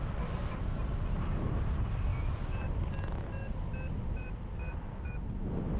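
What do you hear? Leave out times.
Wind buffeting the microphone in a steady low rumble.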